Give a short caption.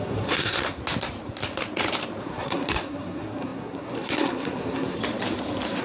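Cardboard packing and tape being torn and peeled off a nylon easel carry bag.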